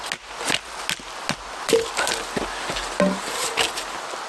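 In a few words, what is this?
knocking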